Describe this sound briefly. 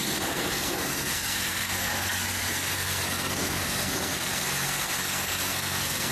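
High-pressure car wash wand, rated at about 3,000 psi, spraying water into a car's engine compartment.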